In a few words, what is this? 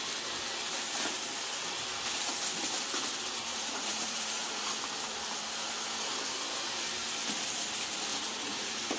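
vacuum cleaner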